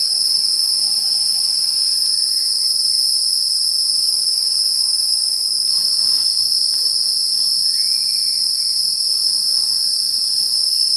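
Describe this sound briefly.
A steady, high-pitched chorus of insects, cricket- or cicada-like, with faint background noise.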